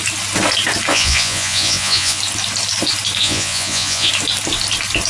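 Sliced onions sizzling in hot cooking oil in a frying pan, with many small irregular crackles as they start to fry.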